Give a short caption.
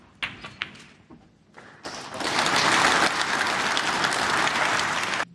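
Sharp clicks of a snooker cue striking the cue ball and of balls colliding.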